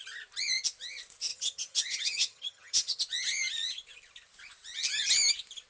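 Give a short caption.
Cockatiels chirping and calling: a busy stream of short rising and falling chirps, many in quick succession, broken by a few brief lulls.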